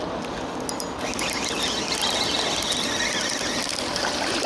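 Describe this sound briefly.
Gentle lapping of shallow water at a rocky shore.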